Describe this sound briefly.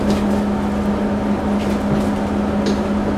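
A steady hum with a few light clicks and taps as a car battery is shifted into place on a sheet-metal battery tray.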